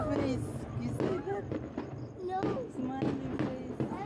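Fireworks going off: about seven sharp bangs in quick, irregular succession.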